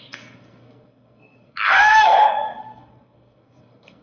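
A loud, high-pitched vocal cry lasting about a second, starting near the middle, its pitch dropping at the end.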